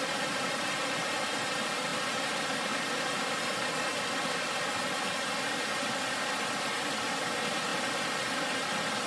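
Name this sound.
waterfall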